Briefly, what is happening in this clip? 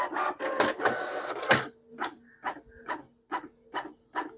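Canon PIXMA TS3370S inkjet printer making copies.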